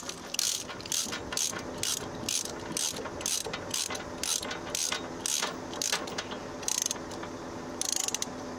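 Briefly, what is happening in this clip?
Ratchet load binder being worked to tension a lashing chain.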